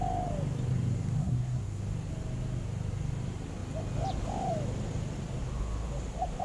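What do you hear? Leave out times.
Spotted doves cooing.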